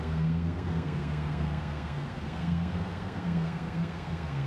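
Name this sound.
car engine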